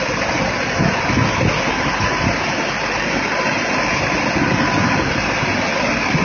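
Caterpillar backhoe loader's diesel engine running, over the steady rush of a flooded river.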